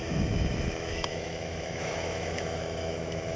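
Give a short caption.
Paramotor engine idling steadily on the pilot's back after landing.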